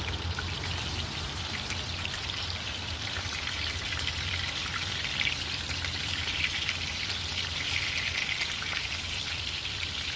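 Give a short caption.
Fish frying in shallow hot oil in a cast iron skillet: a steady sizzle with constant small pops and crackles of spattering oil, over a low steady hum.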